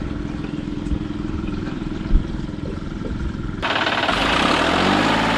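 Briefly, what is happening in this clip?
John Deere 5310 diesel tractor engine idling steadily while fuel is poured into its tank. After a cut, the engine is heard working hard.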